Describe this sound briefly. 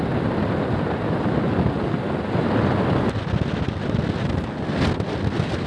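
Wind buffeting the microphone of a moving motorcycle, a loud continuous rumble, with the bike's running and road noise underneath.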